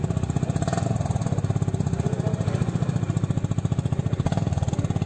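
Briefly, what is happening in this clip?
Honda CB350RS's 350 cc air-cooled single-cylinder engine idling steadily, recorded close to the outlet of its stock muffler.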